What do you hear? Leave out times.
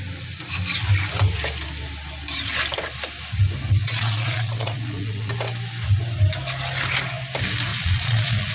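Saba bananas deep-frying in hot oil in an aluminium wok, a steady crackling sizzle.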